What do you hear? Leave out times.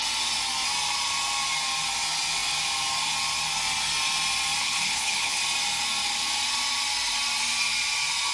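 A T-34 remote-control helicopter's electric motor and rotor whining steadily in flight. The pitch wavers slightly up and down with the throttle.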